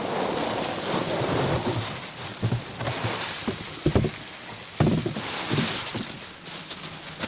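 Dried, dehydrated bread chunks poured out of a cardboard box and then a plastic bag, pattering in a steady rain-like rush onto a pile on the forest floor, with a few sharper knocks among them.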